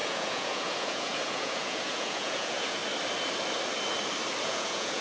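Steady, even hiss of outdoor background noise with no distinct events, and a faint thin high tone about halfway through.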